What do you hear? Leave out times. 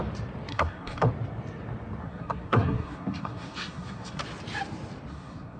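A few sharp knocks and clunks of handling on a wooden upright piano as a tablet is set on it and the player settles at the keyboard.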